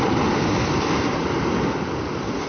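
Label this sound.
ocean waves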